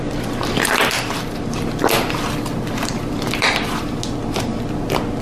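Red clay slime being stretched and folded by hand, giving off sharp pops. Three loud ones come about a second apart and a smaller one near the end, with fainter crackles between them.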